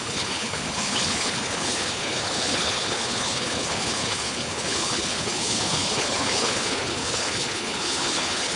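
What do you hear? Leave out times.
Freight train of tank-container wagons passing close by at speed.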